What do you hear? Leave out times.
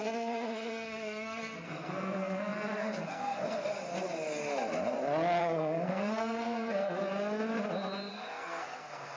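Several rally cars in turn, driven flat out on a special stage. The engines rev hard, their pitch climbing and dropping again and again through gear changes and lifts off the throttle, with tyres skidding and scrabbling on loose ground.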